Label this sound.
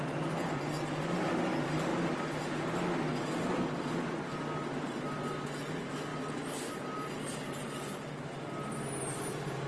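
garbage truck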